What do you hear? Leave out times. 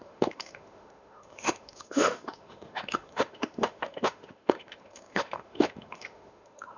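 Close-miked eating of tomato beef rice noodles.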